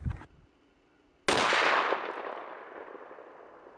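A single shot from a Mossberg 930 12-gauge semi-automatic shotgun firing a 3-inch turkey load, about one and a half seconds in; the report starts abruptly and its echo dies away over the next two seconds.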